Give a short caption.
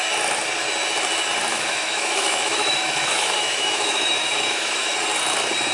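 Electric hand mixer running at a steady pitch, its motor whining evenly while the beaters churn through thick cookie batter of flour and creamed butter and sugar.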